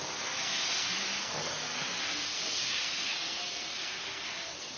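A steady, loud hiss like rushing air, with no rhythm and no change in pitch.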